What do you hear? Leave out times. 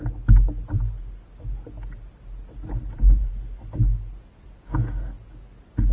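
A kayak on the water.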